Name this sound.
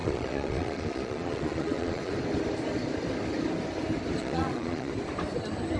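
roller coaster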